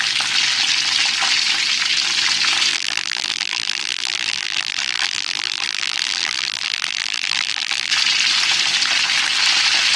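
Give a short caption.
Chicken wings shallow-frying in hot oil in a flat aluminium pan: a steady, dense sizzle.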